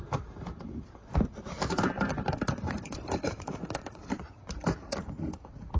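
Hand rivet nut tool being worked to set a rivet nut in a solar panel frame: irregular clicks and knocks as the tool and nut move, with one sharp knock about a second in.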